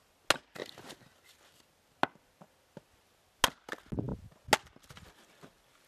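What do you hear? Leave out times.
Hatchet chopping and splitting firewood logs on a chopping block.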